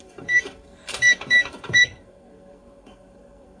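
Electric range's oven control keypad beeping as the timer buttons are pressed. There is one short high beep, then three more in quick succession.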